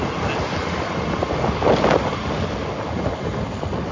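Wind buffeting the microphone on a moving motorcycle, over the steady noise of the bike and the road. A brief louder gust comes about two seconds in.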